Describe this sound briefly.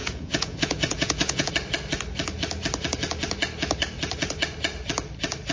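Action Sport MXC9 airsoft electric rifle (AEG) firing BBs on full auto: a fast, even rattle of shots in long bursts with short pauses.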